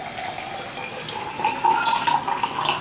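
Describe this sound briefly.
Grape juice poured from a jug into a tall glass: a splashing stream whose pitch rises steadily as the glass fills.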